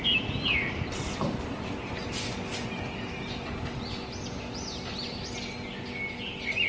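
Small birds chirping in short, quick, rising and falling calls, thickest near the start and again over the last couple of seconds, with a couple of light clicks about two and a half seconds in.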